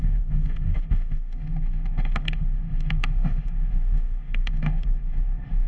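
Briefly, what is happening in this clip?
Steady low rumble of wind buffeting the microphone and rolling noise while riding along a paved trail.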